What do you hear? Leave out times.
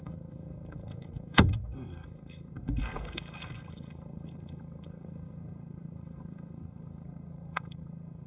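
Small outrigger canoe on calm sea.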